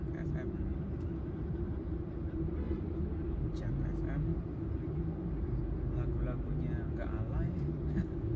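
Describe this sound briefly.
Steady low rumble of a car's engine and tyres heard inside the cabin while driving in city traffic.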